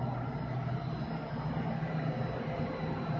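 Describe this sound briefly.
ABA double-screw HDPE film blowing machine running: a steady machinery hum and rush of motors and blowers, with a thin high whine over it.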